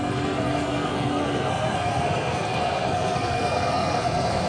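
HO scale model of an Amtrak ALC42 locomotive running along layout track with its train: a steady train-like running noise with a steady high whine, and a lower tone for the first second and a half.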